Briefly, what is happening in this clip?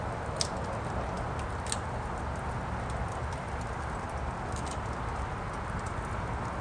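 A log fire burning in a fireplace: a steady low rush of flame with frequent, irregular crackles and pops.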